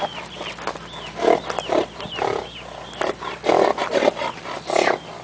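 Stallion calling at a mare in short, loud, rough bursts, several times, the loudest about two-thirds of the way through.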